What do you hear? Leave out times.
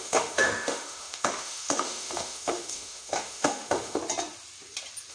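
Metal spoon scraping and knocking against a stainless steel kadai while onions, chillies and curry leaves are stirred in hot oil for a tempering, with a light sizzle underneath.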